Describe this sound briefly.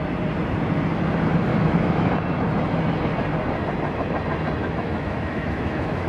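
BNSF freight train rolling past close by, a steady rumble of steel wheels on rail with fine rhythmic clicks.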